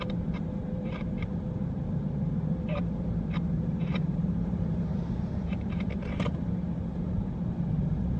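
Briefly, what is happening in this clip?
Car engine and road noise from inside a moving car: a low steady hum whose pitch shifts as the car speeds up and slows, with scattered clicks and knocks.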